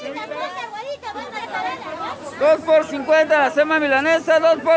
Av. 13 Ote., El Carmen, Puebla, Pue., Mexique - Puebla Arena
Puebla - Mexique
Puebla Arena
Fin du match - Ambiance à l'extérieur de la salle, vente de masques et sandwich divers...
ZOOM H6